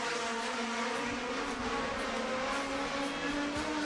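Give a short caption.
Racing car engines running at sustained revs, their pitch drifting slowly up and down.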